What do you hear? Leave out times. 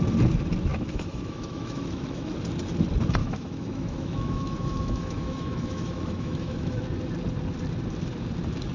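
Car cabin on a wet highway.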